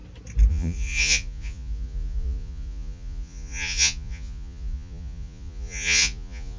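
Scissors cutting hair: three short, crisp snips a couple of seconds apart, with a soft low thump just before the first.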